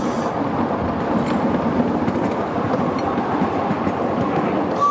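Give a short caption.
Miniature live-steam locomotive running along its track with a steady hiss of steam and the run of its wheels on the rails.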